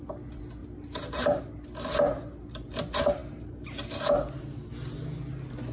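Chef's knife chopping onion on a wooden cutting board: about five sharp knocks of the blade striking the board, irregularly spaced, starting about a second in.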